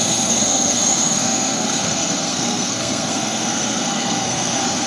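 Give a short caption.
Jet engines running on an airport apron.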